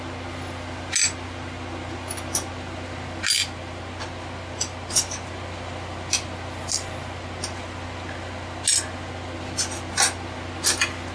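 Sprue cutters snipping grey plastic model parts off the sprue: sharp, irregular snaps about one to two seconds apart, three of them louder than the rest.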